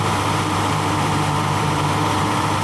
stable, air condition
stafsäter recordings.
recorded july, 2008.